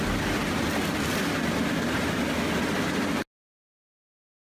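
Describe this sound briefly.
A plastic film pre-washer machine running steadily: a low motor hum under a constant rush of churning water.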